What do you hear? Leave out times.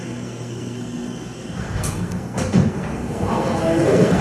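A new Otis hydraulic elevator making a trip.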